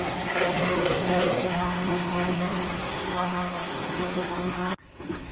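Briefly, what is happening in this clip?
DeWalt random orbit sander running steadily against a hardwood door frame, a steady hum over the rasp of the sanding pad.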